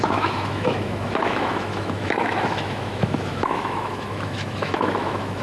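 Tennis ball struck back and forth by racquets: a serve, then a baseline rally of sharp pops about every second and a half, with fainter ticks in between.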